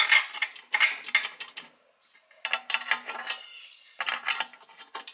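Amber parking-light bulb being twisted and worked in its metal bayonet socket, clicking and rattling in four short bouts. The socket is not very robust and doesn't hold the bulb well.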